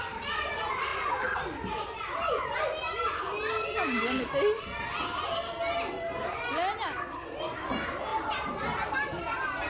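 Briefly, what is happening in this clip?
Many young children talking, calling out and squealing excitedly over one another, a steady classroom hubbub.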